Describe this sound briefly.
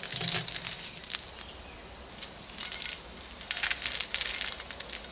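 Gloved hands handling and turning a rust-crusted WW1 German Ersatz bayonet.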